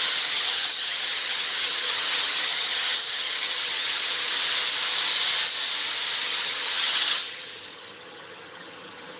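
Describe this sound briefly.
Compressed-air paint spray gun hissing steadily as it sprays paint onto a boat hull.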